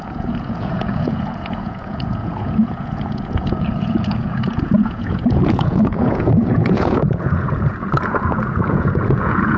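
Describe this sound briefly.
Water noise picked up by a camera held underwater: a continuous muffled, gurgling wash with many small clicks and crackles through it and a faint steady hum underneath.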